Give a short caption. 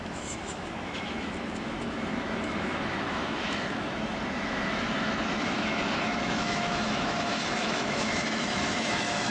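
Airbus A320neo jet on landing approach passing overhead.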